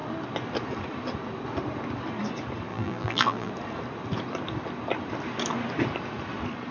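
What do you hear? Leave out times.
A person chewing a handful of rice and fried potato with greens, eaten by hand.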